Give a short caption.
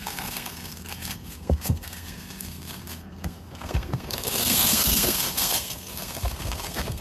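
Plastic film being torn and peeled off a packaged tray of raw chicken thighs, with crinkling of the wrapping and a few sharp clicks.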